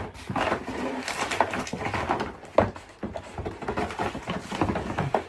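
White cardboard packaging being handled: irregular rustling, scraping and light knocks of card against card, with one sharp click about two and a half seconds in.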